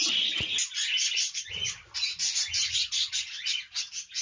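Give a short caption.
Many small caged birds chirping and chattering together in a dense, unbroken high-pitched chorus.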